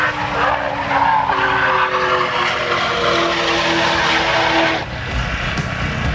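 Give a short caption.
A Lamborghini Huracán's V10 at full throttle, blasting past and pulling away on a high-speed run. The engine pitch slides down as it passes.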